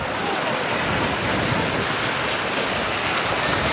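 Sea surf breaking and washing over a rocky shore: a steady rush of waves.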